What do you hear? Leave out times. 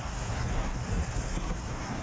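Rushing water and wind buffeting the microphone during a raft ride down a water slide.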